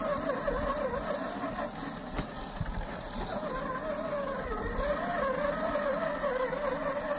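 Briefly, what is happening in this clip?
Xtra Speed D110 1/10-scale RC crawler's 550 brushed electric motor and geared drivetrain whining as it crawls over rock, the pitch wavering up and down with the throttle.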